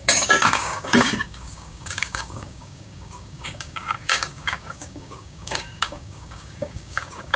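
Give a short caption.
Handling noise from the Sphero Spider-Man's hard plastic charging stand and its USB cable.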